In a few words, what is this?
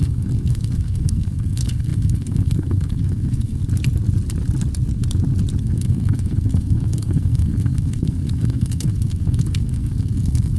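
crackling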